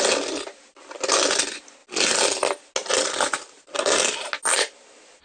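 Silver bullion rounds handled with a gloved hand on a cloth: five short scraping, clinking sounds about a second apart as coins are lifted from a stack and set down. The last one, near the end, is a brighter metallic clink.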